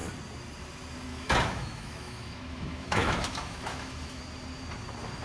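Garbage truck's diesel engine running steadily, with sudden loud clattering bangs right at the start, about one and a half seconds in, and a double one about three seconds in, as the truck handles and empties a wheelie bin.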